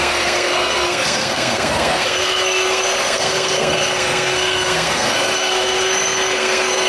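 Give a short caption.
Electric hand mixer running steadily on medium speed, its beaters whipping boiled potatoes into mashed potatoes in a pot. The motor holds one steady pitch, with a few brief scrapes or knocks as the beaters work the pot.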